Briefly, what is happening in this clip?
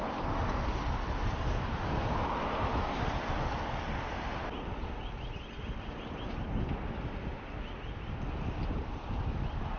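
Road traffic on a wet road passing close by, tyre hiss swelling and fading a few times, over a steady rush of wind on the microphone from riding a bicycle.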